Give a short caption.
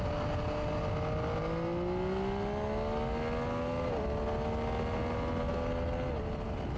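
Motorcycle engine under way, heard from the rider's own bike over steady wind and road noise.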